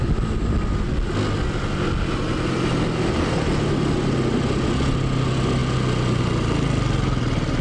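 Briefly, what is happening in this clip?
Scooter engine running on the move, with wind and road noise.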